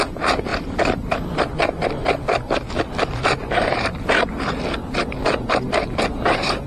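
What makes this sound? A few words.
scraping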